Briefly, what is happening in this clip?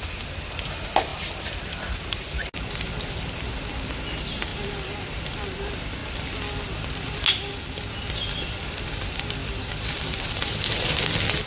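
Cooking over a fire: faint crackling with two sharp clicks.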